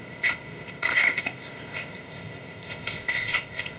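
Paper-crafting handling sounds at a desk: a few short, crisp rustles and clicks of cardstock and tools being moved. The loudest cluster comes about a second in, and another around three and a half seconds.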